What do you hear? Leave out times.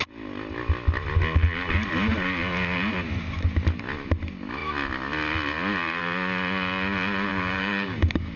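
Off-road dirt bike engine at race pace, revving up through the gears and falling back over and over as the throttle is opened and shut, with a couple of brief lulls where the throttle is rolled off.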